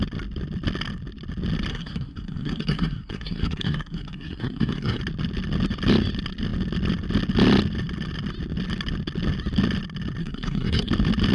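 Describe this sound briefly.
Bicycle rolling fast on a gravel road: wind buffets the handlebar-mounted camera's microphone over the rumble of tyres on gravel. A few sharp knocks come as the bike goes over bumps.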